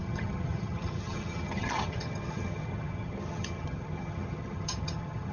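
Insulated electrical wires being handled and pulled at metal conduit junction boxes, with one sharp click about one and a half seconds in and a few faint ticks later, over a steady low hum.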